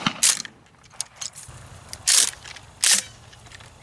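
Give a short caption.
Remington 870 pump-action shotgun fired in a rapid string of shots, the pump slide worked between them so that the sharp reports come in quick pairs.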